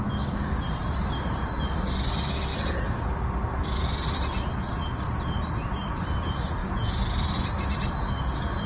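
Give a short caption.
Small birds singing: repeated phrases of short, high chirps, over a steady outdoor background hiss.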